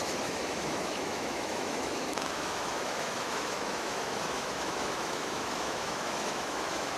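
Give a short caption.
River water flowing steadily, a constant rushing hiss.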